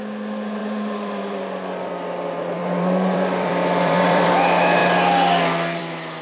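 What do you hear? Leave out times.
Homemade go-kart's two-stroke 440 snowmobile engine running at a steady high pitch as the kart drives past.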